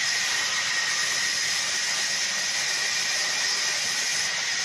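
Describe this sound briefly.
Sawmill band saw running and cutting through a log: a loud, steady hiss with a high whine held throughout.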